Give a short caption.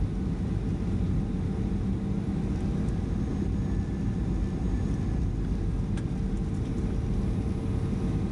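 Jet airliner cabin noise during the descent to landing: a loud, steady rumble of the turbofan engines and rushing air, heard inside the cabin from a window seat beside the wing-mounted engine, with a steady low hum underneath.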